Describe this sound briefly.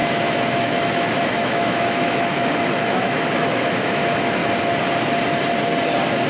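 Factory machinery running steadily: an even mechanical hum with a constant thin whine through it.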